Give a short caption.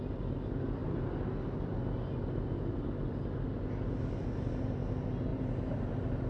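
Several motorcycle engines.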